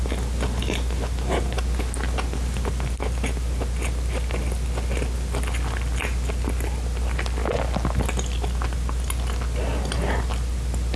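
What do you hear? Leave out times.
Bread being bitten and chewed close to a clip-on microphone.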